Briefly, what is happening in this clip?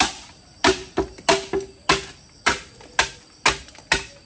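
Knife chopping on a cutting board.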